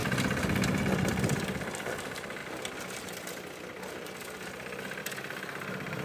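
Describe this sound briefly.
Small petrol engine of a driverless lawn mower running steadily as the mower drives across the grass.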